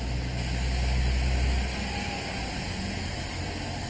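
Railway locomotive at the head of a stationary train giving a steady hiss over a low rumble; the rumble swells during the first two seconds and then eases.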